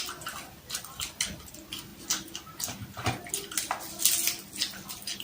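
Close-up eating sounds of fried chicken being eaten by hand: wet chewing and mouth smacks mixed with small crackles as crisp pieces are pulled apart. It comes as an irregular run of short clicks, a little louder about four seconds in.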